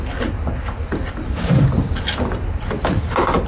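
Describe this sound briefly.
Knocks and clicks from a cordless electric chainsaw being handled by hand, its side-cover fittings being worked.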